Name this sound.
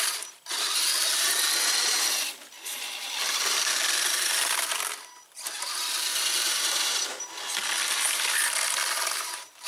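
RC car motor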